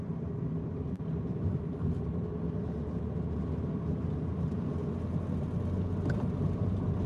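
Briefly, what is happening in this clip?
Car cabin noise while driving: a steady low engine and tyre rumble.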